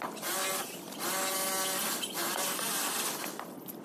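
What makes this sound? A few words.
shovel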